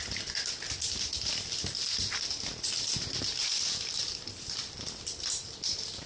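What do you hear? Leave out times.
Two kittens scrabbling and pouncing on a cloth over a wooden floor: a busy run of light scratches, taps and rustles from their paws and claws.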